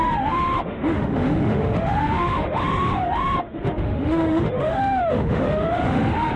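FPV drone's brushless motors whining over a rough rush of prop wash. The pitch swings up and down every second or so as the throttle is worked.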